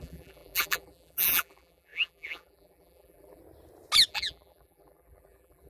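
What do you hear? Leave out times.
Rose-ringed (Indian ringneck) parakeet calling: a run of about six short, sharp screeches and rising chirps.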